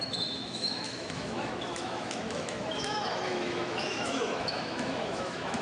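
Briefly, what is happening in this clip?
Basketball dribbled and bouncing on a gym floor, with indistinct shouts and chatter from players and spectators, echoing in a large hall. A few brief high squeals cut through.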